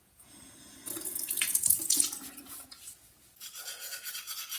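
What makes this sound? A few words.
sink tap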